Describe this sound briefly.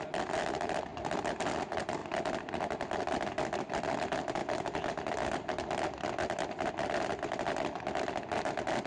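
Aerial fireworks display: a dense, continuous barrage of bangs and crackling from bursting shells, with no break.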